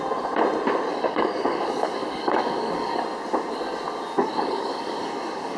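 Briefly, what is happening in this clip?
Fireworks display.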